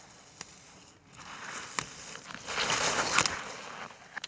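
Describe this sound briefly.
Blizzard race skis carving a turn on firm, groomed snow as a racer passes close by.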